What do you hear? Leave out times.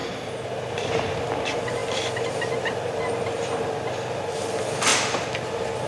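Light handling sounds from an RC touring car chassis as its shock collars are turned by hand: a few soft clicks and knocks.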